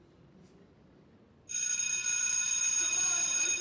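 School bell ringing: a loud, steady electric ring that starts suddenly a little under two seconds in and stops just before the end, signalling the end of class.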